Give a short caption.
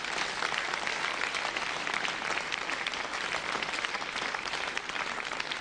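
A theatre audience applauding steadily, many hands clapping at once, after a comedy punchline.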